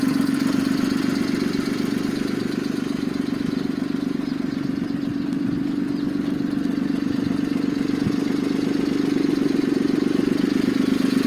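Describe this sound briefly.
1994 Suzuki Carry kei truck's F6A three-cylinder engine idling steadily.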